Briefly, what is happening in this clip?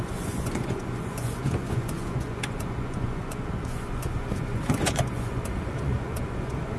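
Car engine and road noise heard from inside the cabin: a steady idle hum while stopped.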